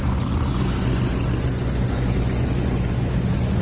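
V8 engines of two Cadillac CTS-Vs rolling slowly past at idle: a steady, deep exhaust rumble.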